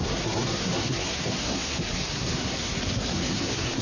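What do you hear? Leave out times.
Steady rain falling.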